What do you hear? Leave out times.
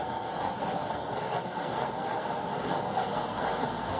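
Steady, unbroken mechanical running noise, like a motor or fan, holding an even level throughout.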